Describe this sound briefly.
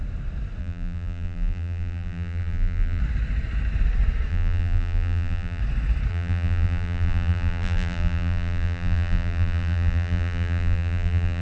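Wind rushing over the microphone on a moving Harley-Davidson LiveWire electric motorcycle, with almost no motor sound.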